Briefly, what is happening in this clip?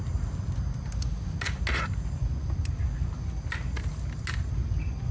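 Small live crabs being cleaned by hand: a few sharp clicks and cracks as shells are snapped and pried apart.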